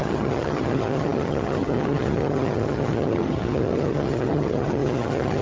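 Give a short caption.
Steady rush of rain and road traffic, heard while moving along behind an intercity bus on a wet road.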